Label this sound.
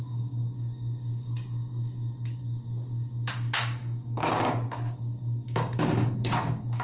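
revolver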